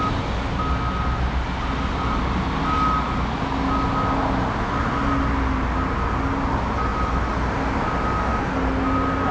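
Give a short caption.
Steady road traffic noise.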